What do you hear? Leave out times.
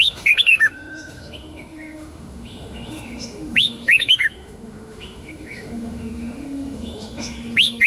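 Red-whiskered bulbul singing.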